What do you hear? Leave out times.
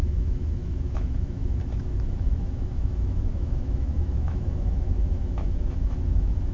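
A steady low rumble throughout, with scattered faint clicks from a Rubik's cube being turned by hand.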